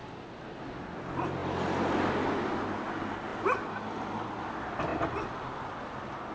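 A car drives past on the street, its engine and tyre noise swelling and then easing off. A dog gives a short sharp yelp about three and a half seconds in, and a fainter one a second and a half later.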